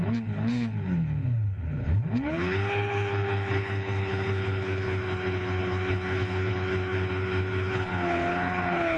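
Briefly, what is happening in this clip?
Sport bike engine heard from on board, held at steady revs on the starting grid.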